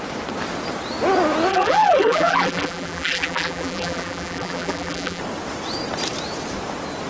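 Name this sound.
animal call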